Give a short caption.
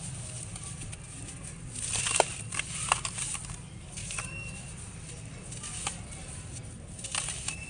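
Dry lumps of sand-cement mix crushed and crumbled by hand over a bucket of muddy water.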